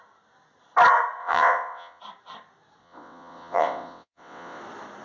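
Labrador dog barking: two loud barks about a second in, half a second apart, a couple of short soft yips, then another bark near four seconds.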